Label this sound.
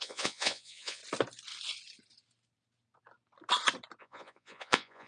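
cardboard box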